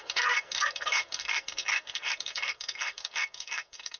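Rapid, irregular light metallic clicking and clinking from the valve rocker gear of an A-Series 1098 engine, worked by hand while the valve clearances are rechecked. The clicks thin out near the end.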